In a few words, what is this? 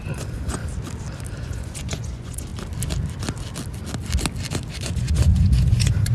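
knife cutting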